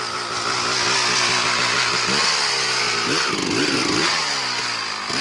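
Honda off-road motorcycle engine running under load on a steep rocky climb. It holds at high revs, then from about halfway it is revved up and down in several quick bursts.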